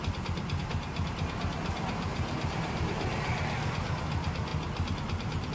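Honda Supra X 125's single-cylinder four-stroke engine idling steadily with an even, rapid putter. Its carburetor is flooding while the engine runs, a fault typically caused by a damaged float needle.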